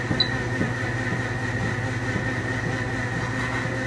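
Steady low hum with a thin, steady high tone from running equipment in a veterinary dental treatment room, with a few short high beeps near the start and faint small ticks.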